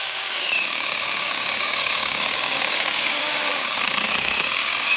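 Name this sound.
grinder chainsaw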